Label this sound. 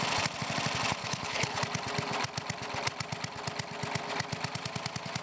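small engine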